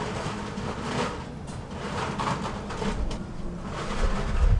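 Busy street-food stall background noise: a steady din with a low rumble building in the second half.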